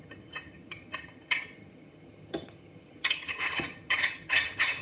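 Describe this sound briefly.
Metal and plastic parts of a hand-cranked meat grinder clinking and knocking as it is taken apart and the pieces are set down on a wooden table.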